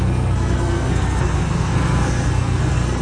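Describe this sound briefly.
Steady outdoor background noise with a low mechanical hum, of the kind that traffic or running engines make.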